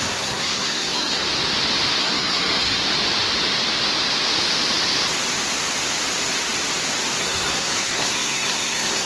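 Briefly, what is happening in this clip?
Heavy rain falling steadily, a dense even hiss.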